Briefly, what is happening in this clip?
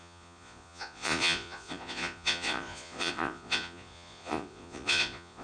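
Metal spanner clinking and knocking against a radiator valve's nut as it is fitted and turned to tighten the valve onto its pipe: a string of irregular sharp clicks, a few with a short metallic ring.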